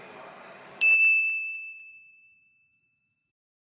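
A single bright ding: one high tone struck about a second in and ringing out, fading over about a second and a half. Faint hiss comes before it.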